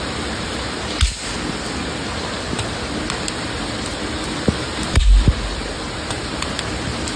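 Steady rain hiss with the sharp plastic clicks and snaps of a toy match gun being loaded and worked. Two loud snaps stand out, about a second in and about five seconds in, the second with a dull thump and a couple of quick follow-up knocks, between smaller ticks.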